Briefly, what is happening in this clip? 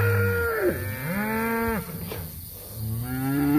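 Cattle in a herd mooing.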